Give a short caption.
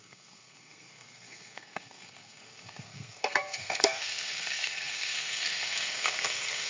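Pieces of fish frying in a heavy iron pan. A few metal clinks and a faint sizzle come first.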